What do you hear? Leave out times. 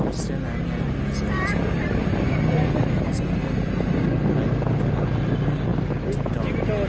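Busy town street traffic: motorcycle and car engines running, horns sounding now and then, and people's voices around.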